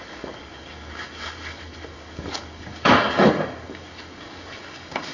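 Tools handled on a steel workbench: one sharp metal clunk about two and a half seconds in, followed by two lighter knocks, over faint handling clicks.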